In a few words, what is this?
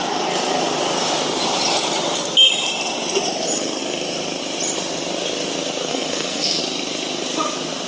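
ambience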